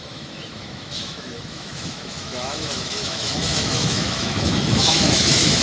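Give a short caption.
Street sound at crowded bus stops: large diesel buses running.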